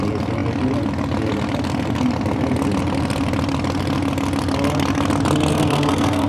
Soundscapes > Other
Wildcards Drag Race 2025
Left: DPA 4055 Kick-Drum Microphone Right: AUDIX D6 Portable audio recorder: Sound Devices MixPre-6 II Wildcards Drag Race, which took place on August 17, 2025, in Estonia, on the grounds of the former military airfield in Klitsi. I carried out several tests with different microphones and various setups. This particular clip was made using one specific configuration.
2025, Drag, Wildcards, Race